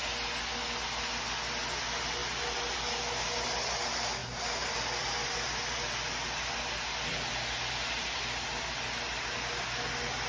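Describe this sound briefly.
Rotary floor scrubber running on a wet, soapy wool rug: a steady motor hum with a constant tone under the churn of the brush on the wet pile.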